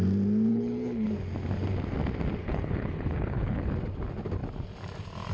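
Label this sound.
motorcycle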